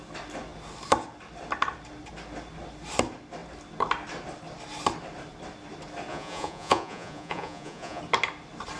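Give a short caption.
Sakon Aogami Super stainless-clad gyuto slicing a carrot into rounds, each cut ending in a sharp knock of the blade on a wooden cutting board.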